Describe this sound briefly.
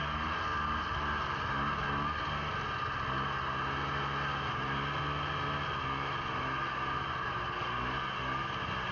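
Snowmobile engine running steadily while riding.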